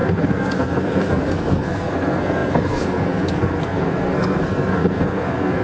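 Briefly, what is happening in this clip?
Steady low rumble of a car running, heard inside its cabin, with a few faint clicks from chewing.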